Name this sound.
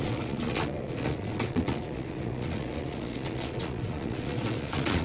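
plastic bag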